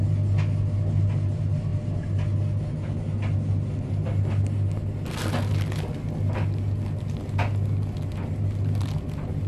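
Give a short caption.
A steady low hum throughout.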